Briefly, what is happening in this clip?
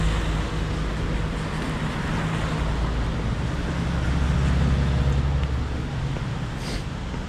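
Motor vehicle engine and road noise.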